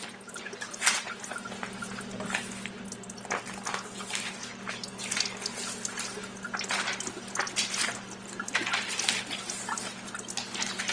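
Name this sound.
water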